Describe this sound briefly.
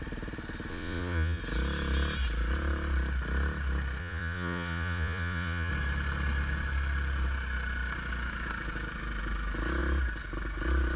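Dirt bike engine running under way, its revs rising and falling, with a heavy low rumble of wind on the microphone and scattered knocks and clatter from the bumpy track.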